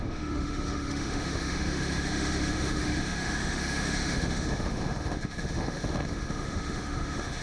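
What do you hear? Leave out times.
A vehicle engine running steadily while on the move, with wind noise on the microphone.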